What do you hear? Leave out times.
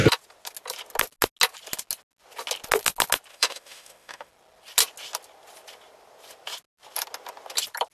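Light, scattered clicks and taps as small wooden blocks and square steel tubing are handled and set down on a board, coming in short clusters with quiet gaps between.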